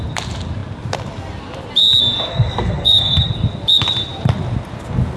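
Referee's whistle blown in three short, steady blasts about a second apart, at the close of a beach volleyball match. A few sharp knocks sound between the blasts.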